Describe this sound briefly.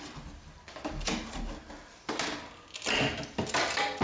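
Flat pry bar working a strip of wooden window trim loose from the jamb: a run of knocks, creaks and short cracks as the nails give.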